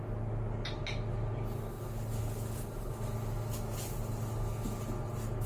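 Light handling noises of styrofoam packing pieces being lifted out of a foam tray: two sharp clicks about a second in, then faint scraping and rustling, over a steady low room hum.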